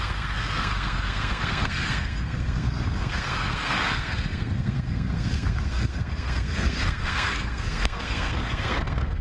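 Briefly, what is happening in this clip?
Freefall wind rushing over a wrist-mounted action camera's microphone: a loud, steady, rumbling buffet that does not let up.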